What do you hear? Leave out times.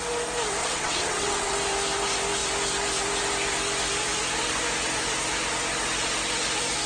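Water jetting from a spray lance onto an air conditioner's heat-exchanger fins.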